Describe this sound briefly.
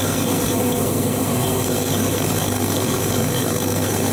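Low, steady electrical hum under a faint hiss: room tone, with no distinct sounds standing out.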